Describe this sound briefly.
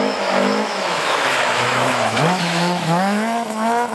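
Rally car engines revving hard on a gravel stage, the pitch climbing and dropping repeatedly with throttle and gear changes as a car comes close.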